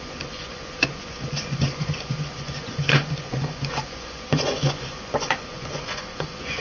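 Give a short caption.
Small clicks and taps of a small screwdriver on the screws and plastic housing of an opened mobile phone as it is screwed back together. The clicks come irregularly.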